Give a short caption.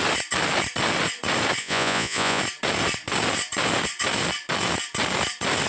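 Abrasive grinding wheel sharpening the teeth of a sawmill band-saw blade.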